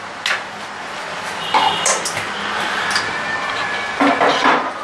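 A few separate clinks and knocks of a blender jar being handled and fitted on a juicer-blender base: one about half a second in, a couple around two seconds, and a quick cluster near the end.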